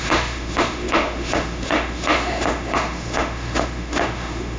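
Kitchen knife chopping semi-ripe green mango into small cubes on a cutting board: about eleven sharp, evenly paced knife strikes, roughly two and a half a second, stopping near the end.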